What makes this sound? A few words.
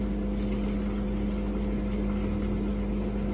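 appliance hum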